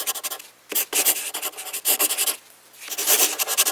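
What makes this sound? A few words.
marker pen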